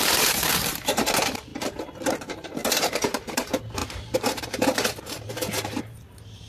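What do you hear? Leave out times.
Cellophane plastic wrap crinkling and tearing as it is pulled off, in two long stretches.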